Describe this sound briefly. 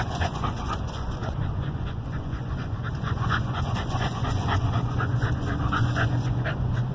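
Dog panting quickly in short, rhythmic breaths, out of breath after sprinting.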